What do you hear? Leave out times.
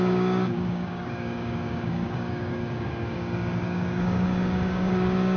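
2021 Yamaha MT-09's 890 cc three-cylinder engine under hard riding. It rises in pitch under acceleration and eases off again, with quick pitch drops at gear changes.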